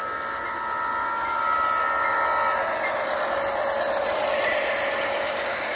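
LokSound sound-decoder horn on an HO scale Kato Santa Fe Dash 9-44CW, a chord of several steady tones held and cut off about two and a half seconds in. The model diesels then pass closest, with a rushing noise from the running train that is loudest about three and a half seconds in.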